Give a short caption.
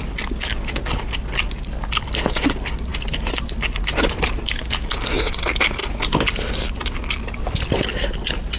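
Close-miked eating sounds: cooked prawn shells cracking and crackling as they are peeled by hand, with biting and wet chewing.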